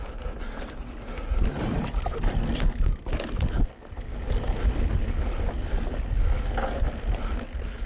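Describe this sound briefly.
Mountain bike rolling along dirt singletrack: tyres on the trail with clicks and rattles from the bike.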